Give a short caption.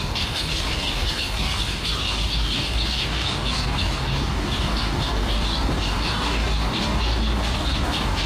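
Birds in a tree canopy keeping up a rapid, high rattling chatter.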